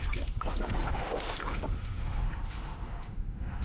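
Wind rumbling on the microphone over the splash and lap of lake water around a small fishing boat.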